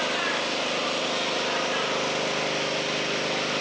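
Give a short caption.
A machine running steadily: a constant drone with a hum and a hiss that does not change.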